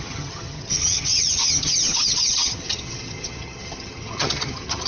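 Electric motor of a Traxxas Slash 4x4 RC truck whining as the throttle is blipped, the pitch sliding up and down for about two seconds from about half a second in. A few light clicks near the end.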